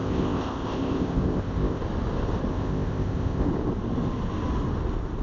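Steady wind rush buffeting the microphone of a motorcycle on the move, with a faint steady tone coming in near the end.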